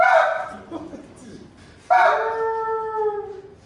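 Two loud shouted calls from a man's voice: a short shout near the start, then a long drawn-out cry held for about a second and a half, sinking slightly in pitch at the end.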